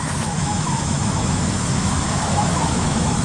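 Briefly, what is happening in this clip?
Steady outdoor background noise: a continuous low rumble with faint short chirps recurring now and then.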